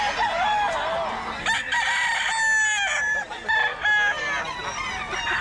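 Several gamecocks crowing and clucking around one another, with one long crow held for about a second and a half starting about one and a half seconds in.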